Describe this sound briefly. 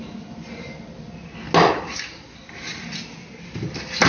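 Plastic drip-irrigation tubing and fittings being handled on a tabletop.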